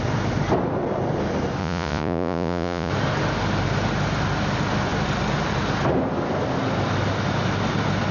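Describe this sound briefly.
Steady low drone of engines and machinery echoing in a car ferry's enclosed vehicle deck, broken by a few short sharp knocks.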